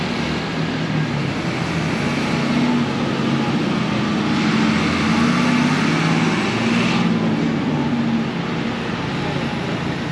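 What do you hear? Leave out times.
Road traffic on a busy city street: a steady mix of engines and tyres.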